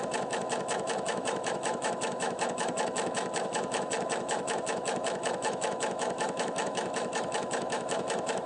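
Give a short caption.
Sewing machine free-motion quilting: a few slow stitches.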